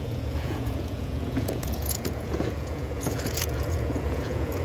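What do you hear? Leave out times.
A pickup truck's engine idling steadily.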